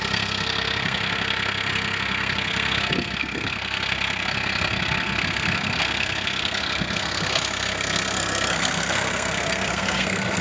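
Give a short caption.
Powertrac 439 Plus tractor's diesel engine running steadily under load, driving a rotavator whose blades churn soil and crop residue, with a broad rushing clatter and occasional sharp ticks over the engine hum.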